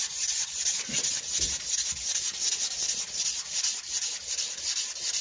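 P400 abrasive paper rubbed back and forth by hand over a linen micarta knife handle, in quick even strokes of about four a second: hand-sanding to take the scratches off the surface.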